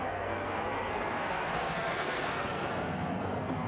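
The Patrouille de France's formation of Alpha Jet trainers flying over, a loud rushing jet noise that swells to a peak about midway and begins to ease toward the end.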